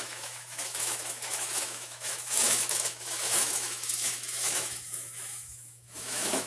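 Bubble wrap and a clear plastic bag crinkling and rustling as they are pulled open and peeled off a plastic model horse by hand. The rustling comes in irregular bursts, eases off about four and a half seconds in, and gives one more rustle near the end.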